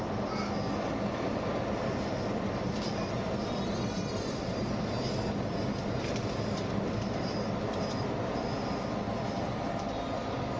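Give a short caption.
Keihan limited express electric train running at speed, heard from inside the front car: a steady rumble of wheels on rail with a low motor hum and scattered clicks from the rail joints.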